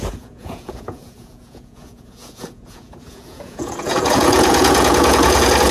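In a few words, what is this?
sewing machine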